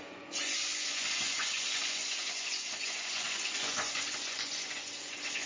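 Turmeric-marinated tengra fish (small catfish) going into hot oil in a kadai, frying with a sudden loud sizzle about half a second in and crackles of spattering oil.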